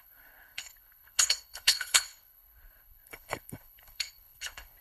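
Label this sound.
metal hardware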